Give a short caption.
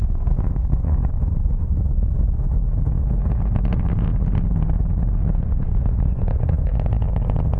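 Distant Atlas V rocket climbing on its RD-180 first-stage engine.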